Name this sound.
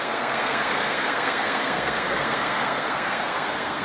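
rain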